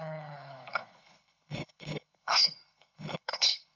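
A man's low groan lasting about a second, the creature moaning as it comes round on the laboratory table. It is followed by two short, sharp, loud sounds about a second apart.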